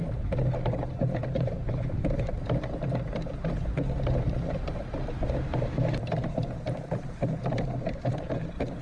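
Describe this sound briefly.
Plywood walking machine on a wheeled cart travelling over pavement: a steady drive hum under a constant clatter of clicks and knocks from the wooden leg linkages and wheels.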